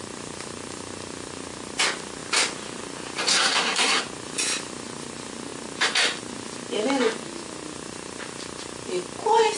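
A handful of sharp clicks and knocks from handling an electric stove and the cookware on it: several in quick succession about three and a half to four seconds in, and the loudest about six seconds in. Under them runs a steady low hum.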